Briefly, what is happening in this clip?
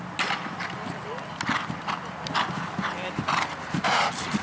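Horse cantering on grass, its hoofbeats coming as a run of irregular thuds.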